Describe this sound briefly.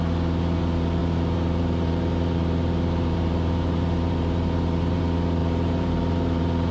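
Cessna 172S's four-cylinder engine and two-blade propeller droning steadily in cruise flight, inside the cockpit.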